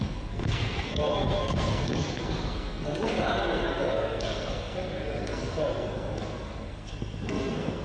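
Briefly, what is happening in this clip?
Badminton rally: irregular sharp clicks of rackets striking the shuttlecock, mixed with thuds of players' footsteps on the court floor.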